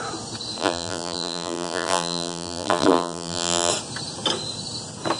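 Hand tools clicking and tapping on the metal of a small Briggs & Stratton flathead engine as it is taken apart, with one sharper click about three seconds in.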